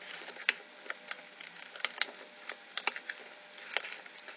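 Cardboard shipping box being opened by hand: packing tape and cardboard crackling and clicking in a quick, irregular run.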